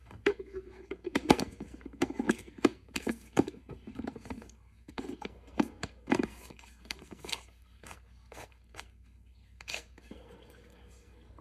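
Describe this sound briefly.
Cut celery stalks being pushed and packed by hand into a plastic Nutribullet blender cup.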